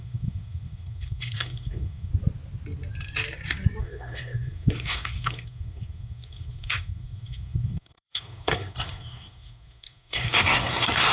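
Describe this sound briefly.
A knife paring and cutting through a fresh apple.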